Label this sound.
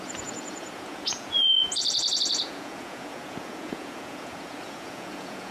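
songbird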